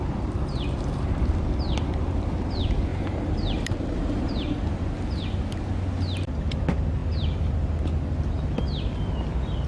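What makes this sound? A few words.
bird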